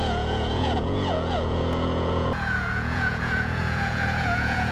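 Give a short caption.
Linhai ATV engine running hard under load on a steep hill climb, its pitch wavering up and down.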